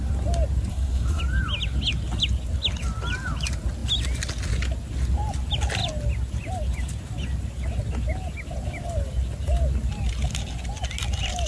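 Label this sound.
duckling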